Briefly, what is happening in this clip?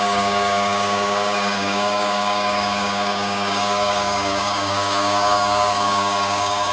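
Angle grinder fitted with a sanding disc, running steadily under load as it sands the edge of a round wooden tabletop to give it a distressed, worn look. Its motor gives a steady whine with a slight waver.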